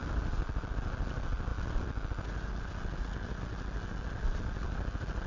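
Steady background rumble and hiss with no speech, even throughout with no distinct events.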